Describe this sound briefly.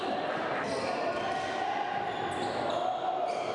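Live basketball game sound in a gymnasium: a basketball bouncing on the hardwood court, with voices of players and spectators echoing in the hall.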